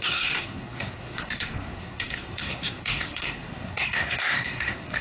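Metal seat belt buckles on a stair chair's shoulder-and-lap harness being fastened by hand: a string of irregular clicks and clinks.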